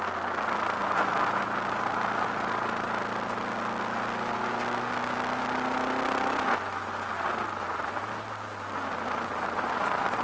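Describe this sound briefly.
Subaru Impreza WRX's turbocharged flat-four engine under racing load, heard from inside the cabin.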